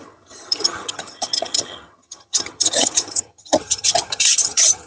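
Bubble-wrap and cardboard packaging rustling and crinkling in irregular bursts as hands unpack a boxed welding machine and its cables, loudest near the end.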